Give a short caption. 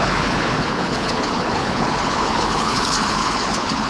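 Electric train running on the nearby tracks.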